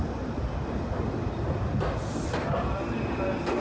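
Meitetsu 2200 series electric train rolling slowly alongside the platform: a steady low rumble with a few sharp wheel clicks, and a short hiss of air about two seconds in.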